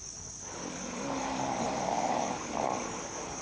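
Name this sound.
snoring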